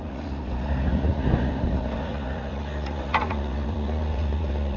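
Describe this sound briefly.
A motor's steady low drone runs throughout.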